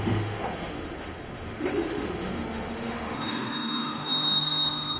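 Click of an Otis Gen2 elevator's hall call button being pressed. About three and a half seconds in, a steady high-pitched whine starts and runs for over two seconds as the glass landing doors open.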